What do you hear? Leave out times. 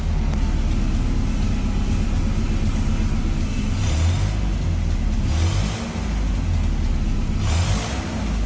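Allis-Chalmers C50 forklift's propane engine running and being revved, its pitch rising and falling as the forklift is worked.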